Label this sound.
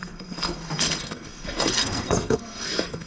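hand tools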